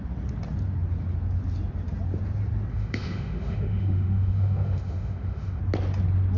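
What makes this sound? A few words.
baseball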